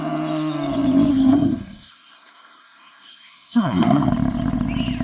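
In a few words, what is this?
farm animals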